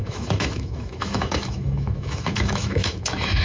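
Tarot cards being handled and drawn from the deck: a few faint, irregular clicks and taps of card stock against the wooden table.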